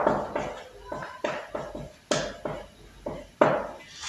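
Marker writing on a whiteboard: a run of quick, irregular strokes and taps, each sharp at the start and fading fast.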